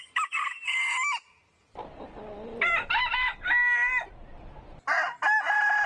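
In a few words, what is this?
rooster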